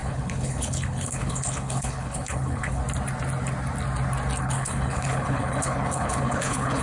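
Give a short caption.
A cat chewing wet pâté cat food from a plate: a steady run of small, quick mouth clicks over a steady low hum.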